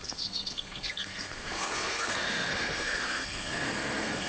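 Small birds chirping in quick, rising and falling notes, with a rustling noise about two seconds in.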